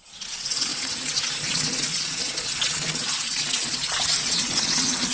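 Hot water running from a kitchen tap onto frozen rosehips in a stainless steel colander over a sink. It starts a moment in and runs steadily.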